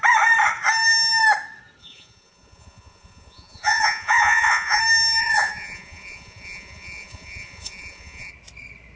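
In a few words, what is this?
rooster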